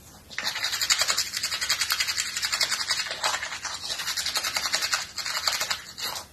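Toothbrush scrubbing teeth in quick, rhythmic back-and-forth strokes. It starts about half a second in and stops shortly before the end.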